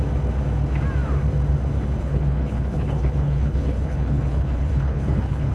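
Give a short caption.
Steady low engine rumble of a boat underway at sea.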